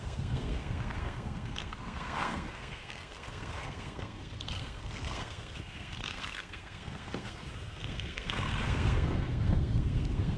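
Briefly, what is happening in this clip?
Wind buffeting the microphone of a skier's camera during a run down a groomed slope, with the hiss and scrape of skis carving on packed snow at each turn.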